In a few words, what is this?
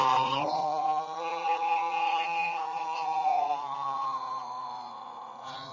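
human voice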